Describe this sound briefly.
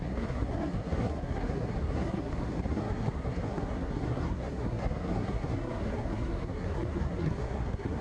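Phoenix bass boat running at speed: a steady rush of outboard motor, hull on the water and wind buffeting the microphone, with no letup.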